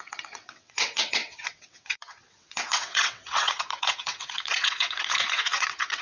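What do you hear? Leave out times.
Small candy-toy packaging handled and opened by hand: scattered crisp clicks and crinkles.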